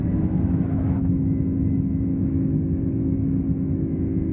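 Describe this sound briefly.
Jet airliner cabin noise beside a wing-mounted engine while taxiing onto the runway for takeoff: a loud, steady rumble with a steady engine hum.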